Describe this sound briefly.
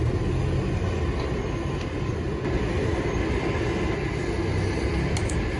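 Steady low rumble of city traffic, with no single event standing out.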